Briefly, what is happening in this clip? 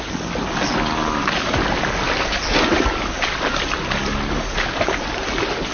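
African buffalo herd moving through shallow water.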